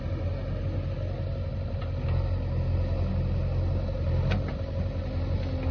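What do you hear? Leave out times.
JCB 3DX backhoe loader's diesel engine running steadily as the backhoe arm digs and pushes soil.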